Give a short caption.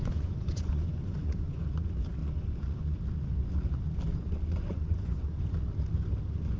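Wind buffeting the microphone while moving along outdoors: a steady low rumble, with a few faint clicks.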